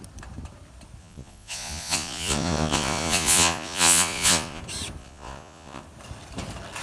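Cordless Milwaukee M18 screw gun driving self-drilling screws into metal roofing sheets, in several short bursts. The bursts are loudest from about one and a half to five seconds in.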